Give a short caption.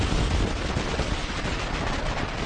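Motorcycle running at speed, with heavy wind buffeting on the microphone and rapid crackling throughout.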